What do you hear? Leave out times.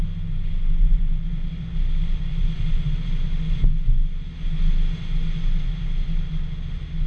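Low, uneven rumble of wind buffeting an outside-mounted GoPro's microphone while a Dacia Sandero drives slowly through streets, with the car's engine and tyre noise underneath.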